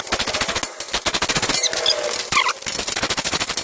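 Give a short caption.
Hand ratchet wrench clicking rapidly in several runs with short pauses, tightening the U-bolt nuts that clamp the front spring to the Model A crossmember.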